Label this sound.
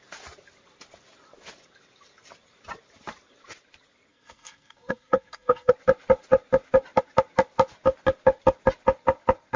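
bamboo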